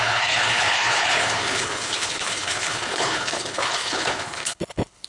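John Deere 140 garden tractor converted to a 48-volt electric transaxle, driving under its own electric power: a steady hiss of tyres and drivetrain over a low hum, loudest about half a second in, with a few light clicks. It cuts off abruptly to near silence near the end.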